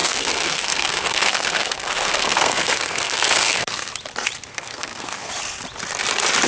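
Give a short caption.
Plastic instant-noodle packets crinkling continuously as several are handled and opened by hand at once.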